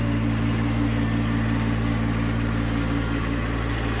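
Compact loader tractor's engine running steadily at idle, an even low hum with a fast pulse.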